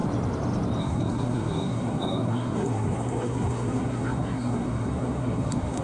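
Airbus EC-135 helicopter's twin turbine engines running on the helipad, a steady drone with several fixed low tones. Birds chirp in rapid trills over it during the first half, and a few sharp clicks come near the end.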